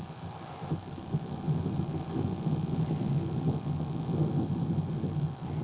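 A steady low hum that wavers in loudness.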